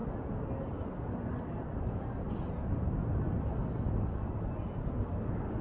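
Outdoor city ambience: a steady low rumble of traffic with a murmur of distant voices.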